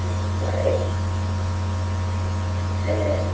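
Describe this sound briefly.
Steady electrical mains hum on the recording, low and unchanging.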